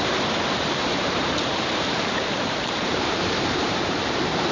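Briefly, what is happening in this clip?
Fast-flowing, muddy river rushing steadily over rapids: a continuous, even roar of whitewater.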